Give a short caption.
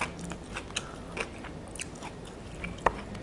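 Close-miked eating of crisp, fried birria tacos.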